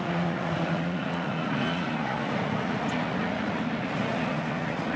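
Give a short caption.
Engines of a pack of historic sports racing cars running hard through a bend, several engine notes overlapping and held steady.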